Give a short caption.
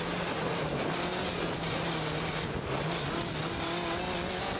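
Suzuki GSX-R600 motorcycle engine, an inline-four, driving an off-road buggy, its pitch rising and falling again and again as it accelerates and eases off.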